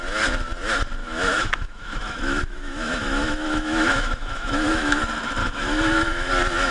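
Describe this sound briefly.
KTM dirt bike engine heard from a camera on the bike, its pitch rising and falling again and again as the rider works the throttle on a twisting trail, with occasional knocks from the rough ground.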